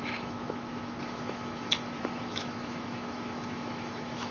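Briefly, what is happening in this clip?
Close-up eating sounds of a man chewing raw papaya leaves and hand-eaten instant noodles: irregular sharp mouth clicks and smacks, with leaves torn now and then. A steady background hum runs underneath.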